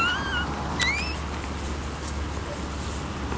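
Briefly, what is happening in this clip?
Four-week-old Golden Retriever puppies whimpering: many short, high whines that bend up and down in pitch.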